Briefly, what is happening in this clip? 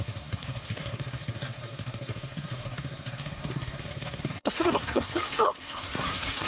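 Small motorcycle engine running while riding over a rough dirt track, with a steady low drone and wind buffeting the microphone.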